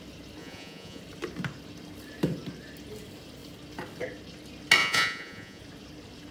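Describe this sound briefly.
Blended fresh tomatoes and peppers poured into a pot of onions frying in oil, which sizzles quietly and steadily.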